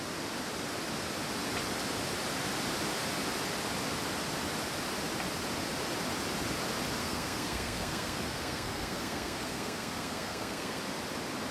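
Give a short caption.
Wind blowing through forest trees.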